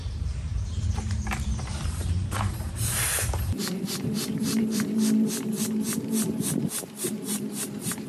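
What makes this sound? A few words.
air pump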